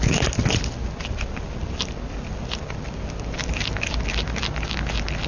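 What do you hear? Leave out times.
Two prairie dogs gnawing kernels off a cob of white corn: a faint, steady patter of small crunching bites.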